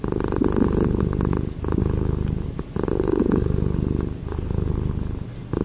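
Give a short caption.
A cat purring steadily.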